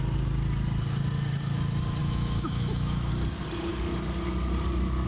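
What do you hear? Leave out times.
Motorcycle engine running while riding along.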